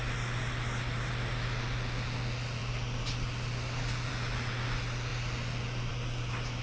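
Handheld butane torch burning with a steady hissing flame while it heats faded plastic, over a steady low hum.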